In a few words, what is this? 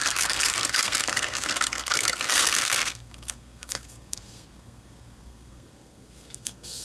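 plastic sheet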